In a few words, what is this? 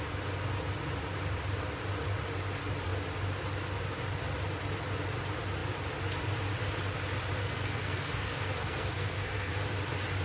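kitchen hum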